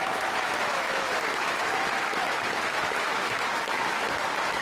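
A large hall audience applauding steadily: many hands clapping in a dense, even wash.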